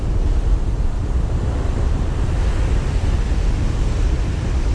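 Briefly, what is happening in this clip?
Ocean surf breaking and washing up a beach, with wind buffeting the microphone in a steady low rumble.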